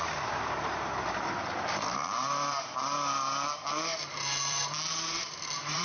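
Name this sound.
car engine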